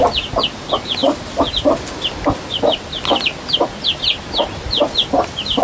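Broody mother hen clucking to her day-old chicks in a steady run of short low clucks, about three a second. The chicks peep constantly over it with short, high cheeps that fall in pitch, often in quick pairs.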